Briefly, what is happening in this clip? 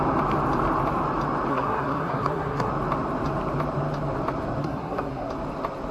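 Car driving along at road speed, heard from inside the cabin: steady tyre and engine noise that slowly dies down, with faint, fairly regular ticks running through it.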